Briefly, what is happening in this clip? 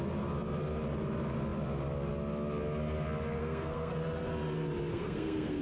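Suzuki SV650's 645 cc V-twin engine heard from on board the race bike.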